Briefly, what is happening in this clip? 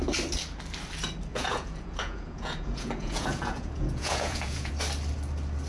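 Footsteps crunching and scraping over rubble and dry debris, as irregular crunches and clinks, over a steady low hum.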